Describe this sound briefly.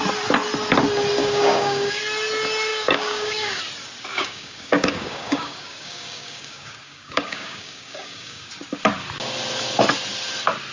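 A power tool working wood, its whine dipping and recovering in pitch again and again as it bites in, with sharp clicks and knocks in between.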